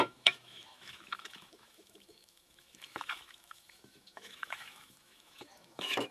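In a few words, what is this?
stirring food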